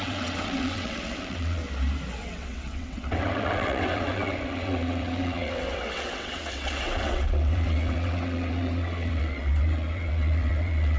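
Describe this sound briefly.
Heavy diesel machinery running and revving, heavy dump truck and wheel loader engines, with a deep uneven rumble throughout.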